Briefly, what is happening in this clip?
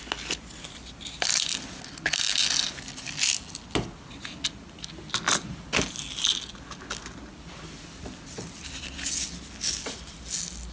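Small plastic containers and packets of cake sprinkles being handled and poured into plastic lids. The result is a string of crinkly, tearing rustles and light clicks and rattles.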